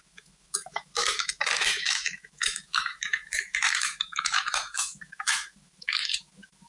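A small pot of yogurt being scraped out into a blender jar: a loose string of short, faint scrapes and clicks.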